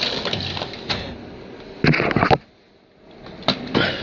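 Steel drawers of a US Pro tool chest sliding on their runners. A drawer full of loose nuts and bolts slides shut, ending in a burst of rattling clicks about two seconds in. After a short dead silence, the next drawer slides open.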